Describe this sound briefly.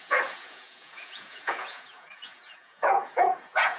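Young kelpie puppies barking as they work a few sheep.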